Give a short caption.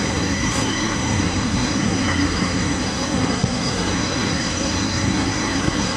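Corn flakes production line machinery running: a steady drone of motors and fans with a low hum and several high steady whines.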